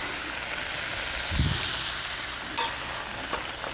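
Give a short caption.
Diced tomatoes sizzling in a hot frying pan on a portable gas burner.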